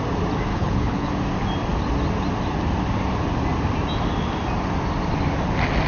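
Steady low outdoor rumble, with a few faint short high chirps about one and a half and three and a half seconds in and faint clicks near the end.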